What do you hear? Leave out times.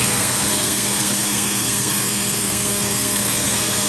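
Pressure washer running, its motor humming steadily under the loud hiss of the water jet spraying against a car's side.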